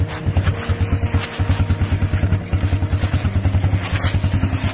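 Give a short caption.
Four-wheeler (ATV) engine idling steadily, with a few knocks and scrapes from cedar poles being pulled off the trailer and handled.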